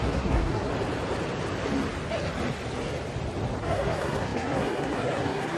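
Sea water rushing and splashing along the hull and in the wake of an IMOCA 60 racing yacht sailing fast, a steady rush that cuts off suddenly at the end.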